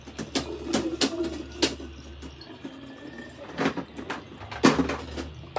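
Water being poured from a plastic measuring cup into a clear plastic bottle, with several sharp clicks and knocks of plastic.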